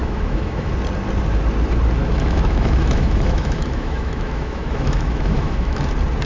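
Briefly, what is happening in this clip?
Suzuki Jimny driving over a rough dirt road: a steady low engine and tyre rumble with frequent small knocks and rattles from the bumpy track.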